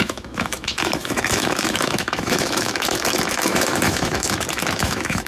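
Clear plastic packaging crinkling as a new line holder is unwrapped from it by hand, with many sharp crackles.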